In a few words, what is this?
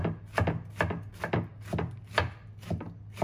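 knife chopping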